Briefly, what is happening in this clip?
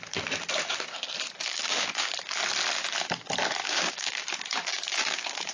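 Foil blind-box bag crinkling and crackling as it is handled and torn open.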